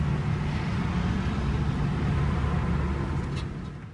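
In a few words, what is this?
vehicle engine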